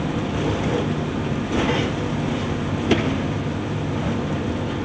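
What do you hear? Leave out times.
Diesel engines of tracked hydraulic demolition excavators running steadily. Scattered cracks and crashes of breaking building debris come through at irregular times.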